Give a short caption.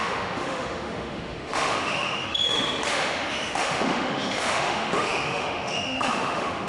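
Badminton rally on an indoor court.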